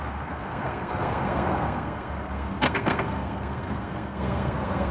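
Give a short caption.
City street traffic: cars and buses running past with a steady low engine hum, broken by a few sharp clicks or knocks.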